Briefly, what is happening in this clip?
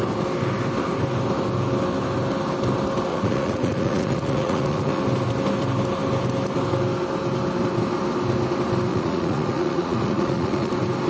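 Excavator's diesel engine idling steadily, with a constant hum carried over the low throb.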